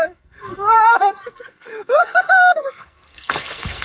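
High-pitched laughing in two short bursts, then, about three and a half seconds in, a sudden hiss of water being splashed over a person's head.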